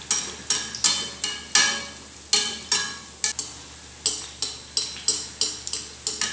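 Fritters sizzling in hot oil in a kadhai while a perforated steel spatula repeatedly scoops oil over them, the spatula clinking against the pan about two to three times a second. The clinking stops just before the end.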